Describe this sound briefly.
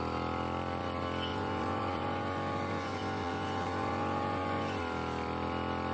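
Backpack brush cutter fitted with a circular saw blade, its engine running at working speed while the blade cuts through grass and sapling stems. The engine pitch rises and falls gently and unevenly as the blade takes and sheds load.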